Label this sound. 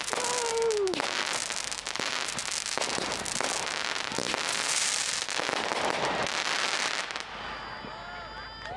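fireworks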